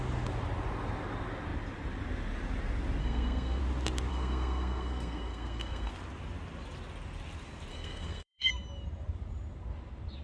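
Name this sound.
cat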